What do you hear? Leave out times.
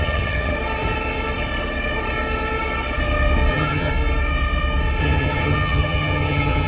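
Emergency vehicle siren sounding continuously.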